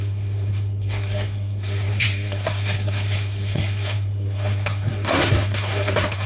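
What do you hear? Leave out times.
Plastic cling film being pulled off its roll and stretched over a plastic mixing bowl, crinkling and rustling in irregular bursts.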